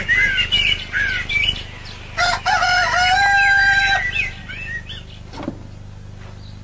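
A rooster crowing once, about two seconds in, ending on a note held for about a second. Short chirping bird calls come before it.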